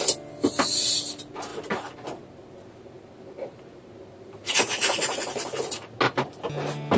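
Handheld balloon pump pushing air into a small latex balloon, with scratchy rubbing of the balloon rubber. It goes quiet for a couple of seconds midway, then more scratchy rubbing as the balloons are handled.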